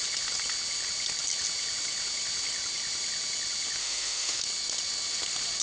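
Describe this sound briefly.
Steady high hiss of background noise with a few faint clicks.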